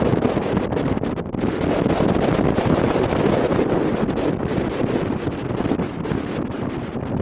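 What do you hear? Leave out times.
Wind rushing over the microphone of a camera on a moving motorcycle.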